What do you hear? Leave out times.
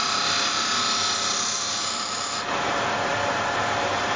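Wood lathe running while a turning tool cuts beads into a spinning hardwood block, a steady loud hiss of the cut over the lathe's steady whine.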